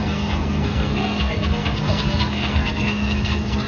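Many beachgoers talking and shouting at once, voices overlapping at a distance, over a steady low hum.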